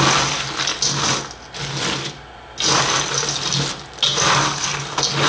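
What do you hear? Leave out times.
Spatula stirring chocolate-coated Chex cereal in a stainless steel mixing bowl.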